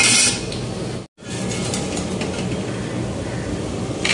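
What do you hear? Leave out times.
A perforated steel skimmer clinking and scraping against an iron kadhai as urad dal vadis are turned and lifted out of frying oil, over a low sizzle.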